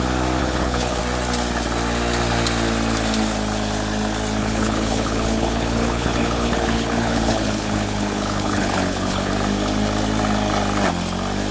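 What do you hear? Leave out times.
Victa Commodore 160cc two-stroke lawnmower engine running at mowing speed while cutting long grass.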